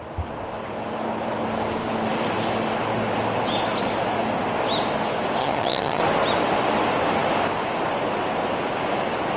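Common kingfishers giving a scattered series of short, high, shrill calls, typical of a pair chasing each other, over the steady rush of a small stream. There is a soft low thump just after the start.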